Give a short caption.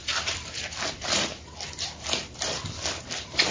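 Gloved hands working red chili seasoning paste into salted napa cabbage leaves in a plastic bowl for kimchi: an irregular run of soft crinkling, rustling and wet smearing noises.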